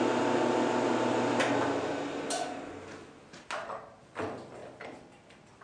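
Benchtop milling machine's motor and spindle running steadily, switched off with a click about one and a half seconds in and spinning down. Then several sharp metallic clunks and clicks as the vise is worked and the part handled.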